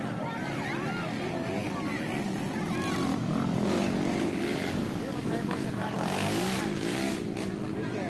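Motorcycle engines running, their pitch rising and falling, with crowd voices over them.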